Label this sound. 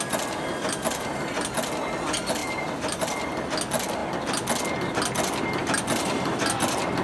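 rivet machine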